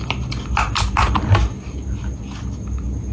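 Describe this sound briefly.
Hard plastic of a toy RC car's steering-wheel remote control being handled: scattered sharp clicks and knocks with scraping as its battery compartment is opened and AA batteries are handled in it.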